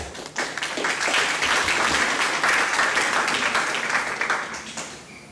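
Audience applauding, rising over the first second and dying away about five seconds in.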